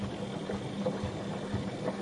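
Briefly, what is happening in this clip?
Far washing machine running a wash cycle: the drum motor hums steadily while water sloshes in the tub, with scattered light knocks.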